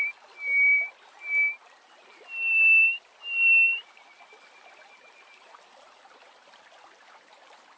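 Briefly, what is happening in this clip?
Hoopoe lark singing.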